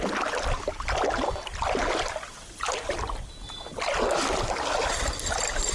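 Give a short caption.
Spinning reel being cranked in uneven spells while a hooked fish, a grass carp, is played in, with water sloshing and lapping around it.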